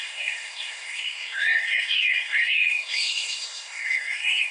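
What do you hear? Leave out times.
Wild birds chirping and calling in quick, overlapping bursts of short chirps, coming and going in clusters, over a faint steady hiss.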